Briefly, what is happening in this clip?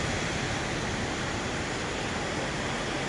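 Steady rushing of a waterfall: an even hiss of falling water that holds at one level throughout.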